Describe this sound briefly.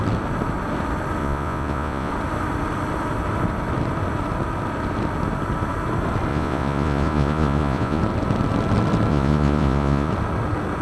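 Drone motors and propellers whining steadily, heard from the drone's onboard camera as several steady tones together.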